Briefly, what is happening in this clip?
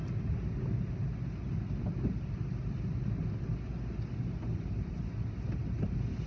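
Automatic car wash heard from inside the car: a steady low rumble of machinery and spray.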